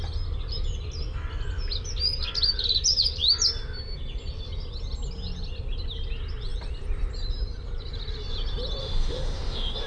My Home Place, Rifle Range Road + Avon Rd, Kidderminster, Worcestershire, UK - Worcestershire Morning
Recorded in my back garden in Malvern but dedicated to this spot. This was outside the prefab I lived in as a child and where I played in the road with my pals. 70 years ago and hardly any cars meant ball games could be enjoyed and siting on the kerb with feet in the gutter was a pleasure. Once I rode down Rifle Range Road on my bike turned right into Avon Road hit the kerb and sailed clean across the footpath into our garden fence which bounced me safely to a stop.